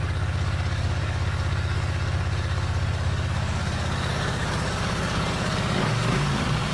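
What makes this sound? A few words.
motorcycle engine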